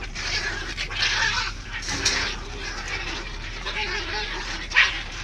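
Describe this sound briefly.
Puppies play-fighting.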